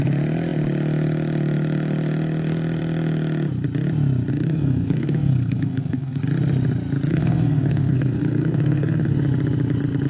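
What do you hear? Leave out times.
Honda Supra X drag bike's single-cylinder four-stroke engine, bored up from 100cc to 130cc, running loudly as the rider holds and works the throttle. The revs rise and sway now and then.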